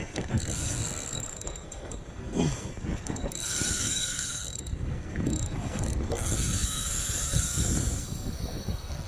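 Fishing reel drag buzzing in two long runs, about three and a half and about six and a half seconds in, as a large hooked fish pulls line off against the drag, over low rumbling handling noise.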